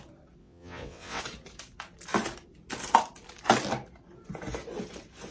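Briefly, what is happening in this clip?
Plastic packaging crinkling and rustling as items are handled and packed into a cardboard box.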